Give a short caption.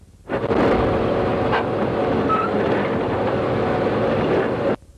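Steady machinery hum with a noisy background and indistinct voices.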